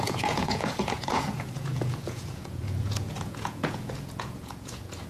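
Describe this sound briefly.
Spoons stirring homemade glue slime in plastic tubs: a dense run of small sticky clicks and squelches with spoon taps on the plastic.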